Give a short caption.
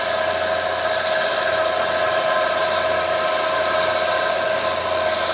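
Diesel engines of a towboat pushing a river barge close by, giving a steady drone with a held whine over a low hum.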